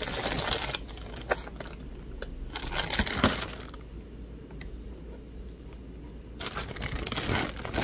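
Clear plastic wrapping crinkling and tearing as it is pulled off a microphone, in faint crackly bursts with a pause of a few seconds past the middle.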